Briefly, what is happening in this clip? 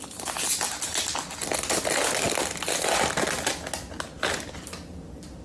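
Foil wrapper of a Topps Chrome baseball card pack crinkling and tearing as it is pulled open by hand.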